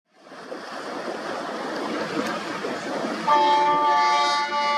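A steady rushing noise, then about three and a half seconds in a loud horn blast sounding several tones at once, held to the end.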